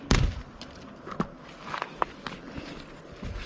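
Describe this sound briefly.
Footsteps on dry garden soil, irregular and unhurried, as someone walks between rows of vegetable plants.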